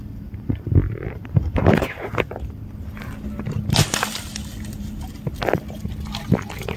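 Dry brush and dead branches crackling and snapping as they are grabbed and pulled aside at the water's edge, with two sharp cracks about one and a half and three and a half seconds in.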